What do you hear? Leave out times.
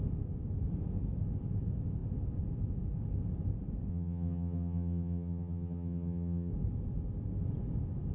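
Steady cabin noise of an Airbus A319-131 on approach with flaps extended: a constant low rumble of its IAE V2500 engines and airflow, heard from inside the cabin, with a thin steady hum over it.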